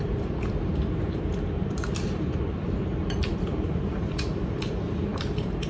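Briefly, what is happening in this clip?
Eating sounds: a metal spoon and fork clicking and scraping against a ceramic bowl of rice.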